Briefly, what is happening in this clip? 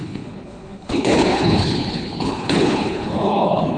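Squash ball struck by rackets and smacking off the court walls and floor during a short rally.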